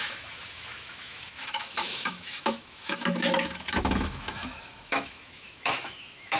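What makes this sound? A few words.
machete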